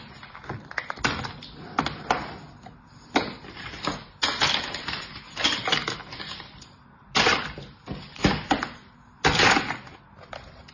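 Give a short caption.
Hands handling kinetic sand and plastic toy sand molds: irregular crunches and crumbling of the sand, with sharp plastic taps and knocks as the molds and cutters are pressed and set down.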